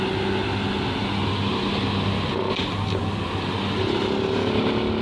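YATT electric stand fan running: a steady rush of air over a low motor hum. A sharp click comes about halfway through, and the hum grows slightly louder near the end.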